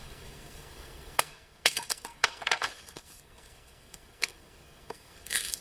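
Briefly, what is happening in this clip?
Broad-bladed hatchet splitting kindling on a wooden chopping block.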